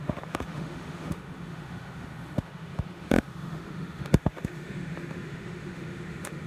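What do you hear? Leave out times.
A steady low mechanical hum, with scattered sharp clicks and knocks from handling kitchenware and the phone.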